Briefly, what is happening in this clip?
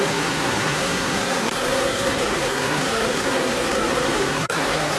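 Diesel generator engine running loud and steady in a ship's engine room, with a constant hum of several tones; it powers the electric propulsion motors in a diesel-electric setup.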